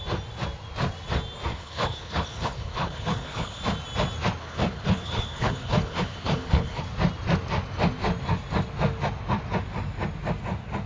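Rebuilt Bulleid West Country class steam locomotive 34046 Braunton passing under load, its three-cylinder exhaust beating evenly at about four beats a second over a faint steam hiss. The beats are loudest midway and fade near the end as the coaches follow.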